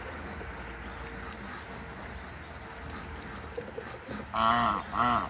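Domestic goose honking twice in quick succession near the end, two loud calls about half a second apart.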